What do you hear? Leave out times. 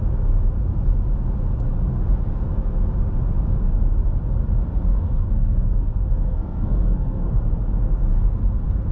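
Steady low road and engine rumble of a car driving, heard from inside the cabin.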